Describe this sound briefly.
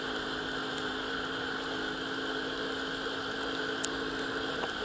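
Euro Rapido 110 scooter's engine running steadily at cruising speed, with wind and road noise.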